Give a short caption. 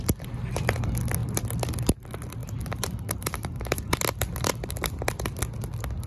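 Wood fire of split logs crackling and popping, a dense irregular run of sharp snaps over a low steady rumble.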